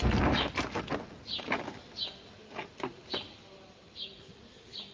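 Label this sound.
aluminium foil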